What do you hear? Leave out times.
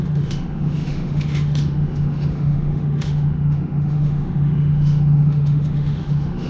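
A knife cutting and peeling meat and sinew away from an elk hindquarter, making scattered short wet slicing and squishing sounds over a steady low hum.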